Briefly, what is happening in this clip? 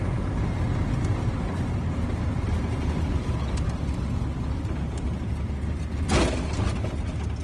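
Steady low rumble of car engine and road noise from a car driving along a city road.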